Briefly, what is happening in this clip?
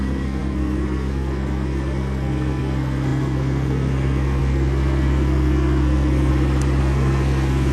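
Semi-truck diesel engine idling with a steady low drone.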